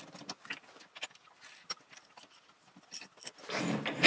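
Steel change gears on a Vevor mini metal lathe clicking and clinking as they are slid onto the gear-train posts and meshed by hand. Near the end the chuck is turned by hand, running the gear train with a louder, busier rattle.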